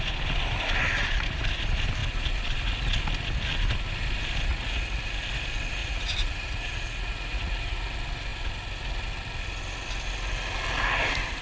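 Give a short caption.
Wind and road rush while riding a Yamaha SR400 motorcycle: a heavy low rumble with a hiss above it, slowly getting quieter.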